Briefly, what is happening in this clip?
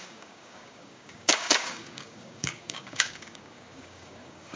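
Airsoft pistol shots.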